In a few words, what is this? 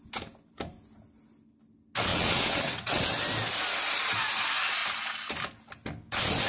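impact wrench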